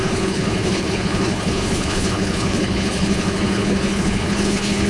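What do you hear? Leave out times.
The V8 diesel engine of an Isuzu Cubic KC-LV280L city bus running hard at speed, heard from inside the bus with road noise.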